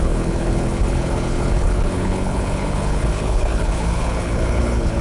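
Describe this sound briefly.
Harley-Davidson Pan America's liquid-cooled Revolution Max 1250 V-twin on its stock exhaust, heard from the saddle while riding: engine pitch climbs and falls with the throttle.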